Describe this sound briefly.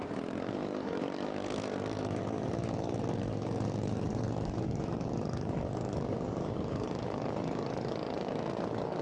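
Several racing ketinting longtail boats' small 6–7 hp engines running flat out together, their pitch wavering and shifting as the boats pass and change speed.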